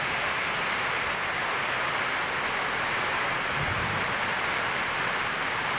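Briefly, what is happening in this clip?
Heavy rain pouring down steadily, a dense even hiss with no let-up.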